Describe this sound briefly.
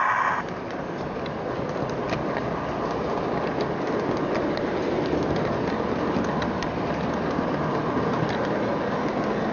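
O-gauge model train running along three-rail track, heard from a camera car riding aboard: a steady rumble of motor and wheels with small clicks over the rail joints.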